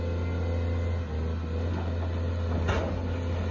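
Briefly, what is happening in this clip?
Caterpillar 336D hydraulic excavator's diesel engine running steadily with a deep hum as it works, while its bucket scrapes and clatters against rock at intervals.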